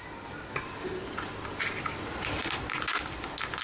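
Hands handling an opened Kinder Joy egg: small plastic clicks and foil or wrapper crinkles as the toy capsule is opened and the toy pieces are taken out. The taps come at irregular intervals, with a few louder ones close together near the end.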